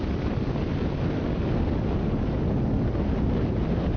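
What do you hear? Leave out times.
Flash-flood water rushing and churning down a concrete flood channel, a steady loud rush, with wind buffeting the microphone.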